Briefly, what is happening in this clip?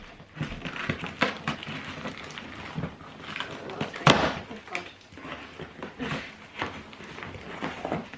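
Cardboard packing box being cut and torn open by hand: tape tearing, cardboard flaps scraping and knocking.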